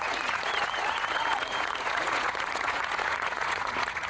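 Crowd of people applauding steadily, with a few faint calls over the clapping.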